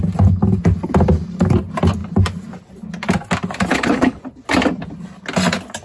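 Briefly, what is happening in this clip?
Plastic shop vac lid and filter cage being rinsed and handled in a utility sink: water splashing.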